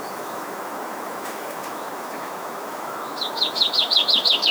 tondatei.de: ottostraße köln terasse